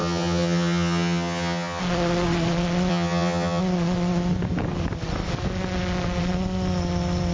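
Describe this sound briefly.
Blade 350 QX quadcopter's electric motors and propellers buzzing steadily in flight, close up from the camera on board. The pitch wavers slightly as the throttle changes.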